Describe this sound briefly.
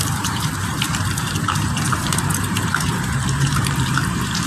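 Puppies chewing and tearing at a raw whole chicken: wet smacking and tearing over a steady background hiss.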